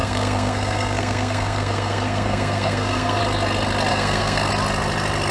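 Engine running at a steady idle: a constant low hum that neither rises nor falls.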